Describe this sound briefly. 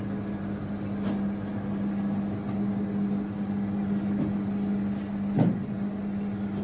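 Cow dung dewatering screw press and cow dung log-making extruder running together: a steady machine hum with a strong low tone. A few short knocks sound over it.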